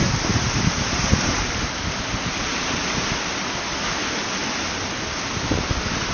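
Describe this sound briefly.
Swollen river in flood rushing past in a steady, even wash of water noise, with a few low gusts of wind buffeting the microphone.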